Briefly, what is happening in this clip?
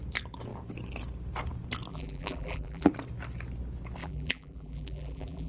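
Close-miked chewing of fettuccine pasta, with irregular wet mouth clicks and smacks.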